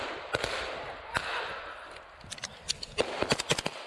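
Rifle fire from several soldiers: a few scattered single shots, then a quick run of many shots about three seconds in.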